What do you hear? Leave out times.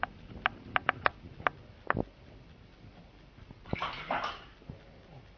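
Kitten splashing in shallow water in a bathtub.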